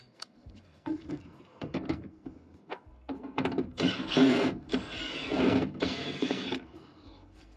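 Cordless drill-driver backing out sheet-metal screws: three or four short runs of its motor whine, wavering in pitch with the trigger, a few seconds in. Clicks and knocks of the tool being handled against the metal cabinet come before.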